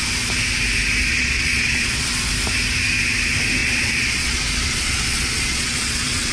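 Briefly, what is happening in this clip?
Steady air hiss from a pneumatic vacuum pick-up pen and label-peeling machine, over a low steady hum.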